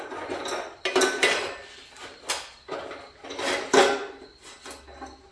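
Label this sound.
metal clatter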